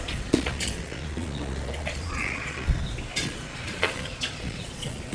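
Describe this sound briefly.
Close-up eating sounds: a hand mixing and squishing rice and vegetables on a steel plate, and chewing, with scattered sharp clicks over a steady low hum.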